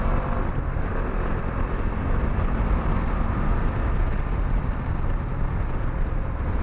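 Bajaj Dominar 400's single-cylinder engine running steadily at highway cruising speed, mixed with heavy wind and road noise on the microphone.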